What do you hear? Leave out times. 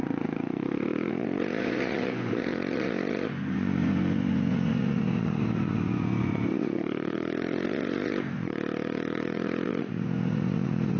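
Motorcycle engine running under way, its pitch climbing and falling several times with short breaks between.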